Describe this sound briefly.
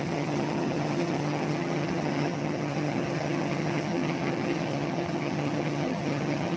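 Small electric-powered single-stage rice mill running steadily: its milling machines make a loud, even drone with a constant low hum.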